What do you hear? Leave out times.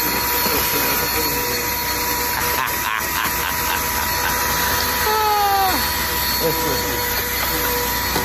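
Vacuum cleaner running steadily with a constant motor whine.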